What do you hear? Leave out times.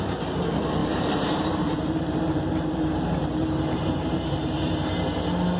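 Diesel freight locomotive engine running steadily.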